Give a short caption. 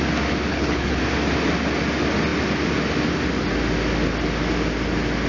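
Engine of a compact tracked loader running steadily under load as it pulls a log cabin on a trailer, with a constant hum over a low rumble.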